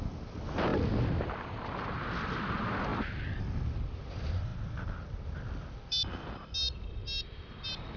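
Wind buffeting the microphone in low, rumbling gusts, strongest about half a second in. Near the end come four short high-pitched beeps, a little over half a second apart.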